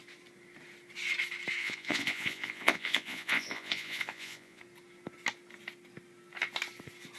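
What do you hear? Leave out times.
Paper leaflets rustling and crackling as they are leafed through and shuffled by hand, in several bursts with short pauses between.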